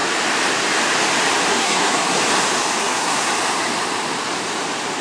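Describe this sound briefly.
F/A-18 Hornet's twin jet engines, a loud steady roar as the fighter flies past.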